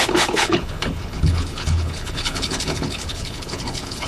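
Small hand tool scratching and scraping on small lamp parts: a quick run of about eight scratchy strokes in the first second, then fainter scraping.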